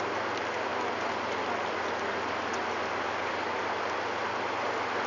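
Steady rushing of the Bow River's flowing water, with a faint low hum beneath it and a single faint click near the end.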